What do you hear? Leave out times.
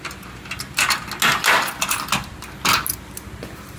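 A few footsteps on a tiled floor.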